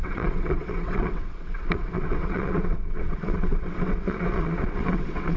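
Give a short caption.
Water rushing along the hull of a 12 ft Cherub skiff sailing fast downwind, with wind buffeting a GoPro's microphone. A loud, continuous, muffled rushing and rumble.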